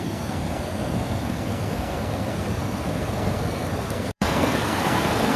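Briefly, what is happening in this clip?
Rain-swollen, muddy creek rushing over rocks in a steady, noisy flow.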